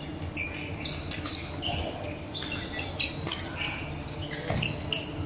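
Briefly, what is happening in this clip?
Badminton being played in a large echoing sports hall: several sharp racket hits on the shuttlecock and many short, high sneaker squeaks on the wooden court floor, over a steady low hum.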